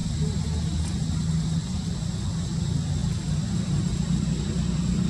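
Steady low engine rumble with a thin, steady high whine above it.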